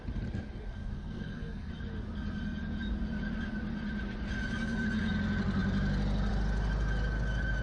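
Ride-on miniature park train pulling past: the locomotive's engine rumbles, louder from about four and a half seconds in as it draws alongside. A steady high metallic squeal from the train's wheels on the rails runs under it.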